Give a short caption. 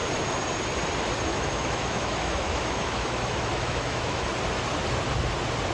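Shallow river rapids rushing over rocks: a steady, even wash of water noise with no break.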